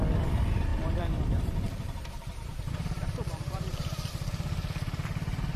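Motorcycle on the move: a heavy low rumble of the engine and wind on the microphone, dipping briefly about one and a half seconds in. Faint voices come through underneath.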